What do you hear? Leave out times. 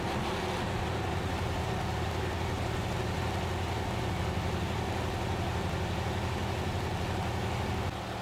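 Dodge Ram's Cummins diesel engine idling steadily.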